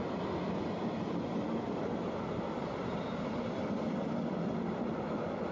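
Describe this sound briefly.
Freight train of flat wagons rolling past at steady speed: a continuous rumble and clatter of wagon wheels on the rails.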